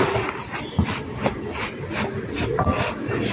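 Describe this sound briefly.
A hand mixing a dry mix of rice flour, crumbled bread and chopped onion in a steel bowl: faint, irregular rustling and scraping strokes.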